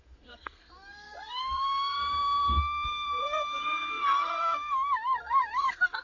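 Children's voices letting out a long, high-pitched shriek that rises into a held note, joined briefly by a lower voice, the note wavering up and down near the end. Wind rumbles on the microphone underneath, with one thump in the middle.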